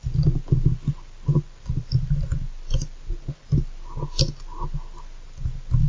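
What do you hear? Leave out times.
Typing on a computer keyboard: a quick, irregular run of keystroke clicks.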